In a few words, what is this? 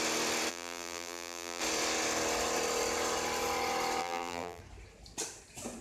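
sewing machine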